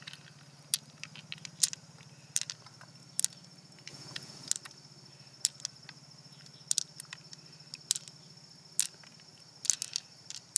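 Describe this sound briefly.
Irregular sharp clicks as pearls are pulled from a large freshwater mussel and knock against one another and the shell in the hand. A steady high insect drone underneath.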